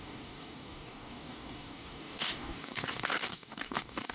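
Plastic pouch of Fish Crisp breading mix crinkling in the hands: quiet at first, then a quick rustle about two seconds in and a run of sharp crinkles.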